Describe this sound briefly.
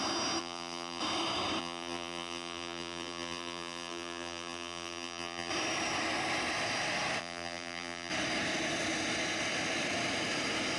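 Bombardier Challenger 604 business jet taxiing, its two rear-mounted GE CF34 turbofans running steadily and loud, a continuous rush of jet noise with a high whine on top.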